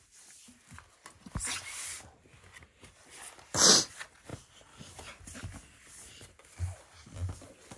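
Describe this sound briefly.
Paper rustling as a toddler turns and handles the pages of a thick picture book.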